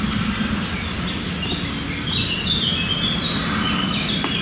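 Claas Jaguar 970 forage harvester chopping triticale, heard from a distance as a steady low drone. Over it, a bird calls in a run of short, quick high notes through the middle.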